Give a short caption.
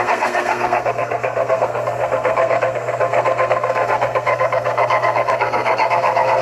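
Cuisinart CCJ-500 citrus juicer's motor spinning its reamer against a pressed grapefruit half.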